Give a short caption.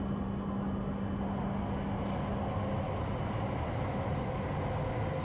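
E5-series Shinkansen train passing at speed close by, a loud steady rush of wheels and air.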